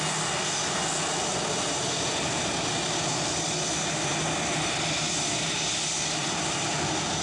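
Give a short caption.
Airbus A320-family airliner's twin jet engines running at taxi power as it rolls slowly past, a steady loud rumble with a low hum and thin high-pitched whistling whine on top.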